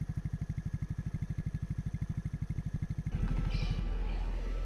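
A concrete mixer truck's diesel engine running with a rapid, even pulsing, cut off about three seconds in. A steady low rumble follows.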